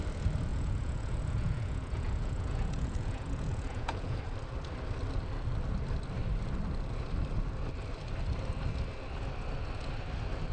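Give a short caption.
Wind buffeting the microphone and road noise on a bicycle ride, a dense rumble that rises and falls.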